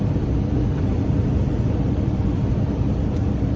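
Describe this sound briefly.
Small propeller airplane heard from inside the cockpit on landing: a steady drone of engine, propeller and airflow.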